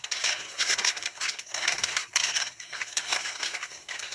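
Stones clattering and knocking together in quick, irregular clicks as heated rocks are stacked for a pachamanca earth oven.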